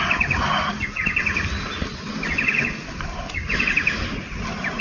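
A small animal's chirping call: short, quick trills of clicks, high in pitch, repeated about five times at roughly one-second intervals over a faint background hiss.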